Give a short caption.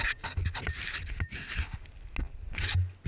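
Caving gear and oversuit scraping and knocking against rock close to the microphone as a caver squeezes through a tight rift: a run of irregular sharp clicks and rasping scrapes with dull thuds.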